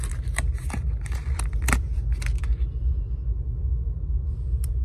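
Small metal spoon and its chain clinking as it is slid out of a paper card package, with the paper rustling; the handling stops about three seconds in, then a couple of light metal clicks near the end.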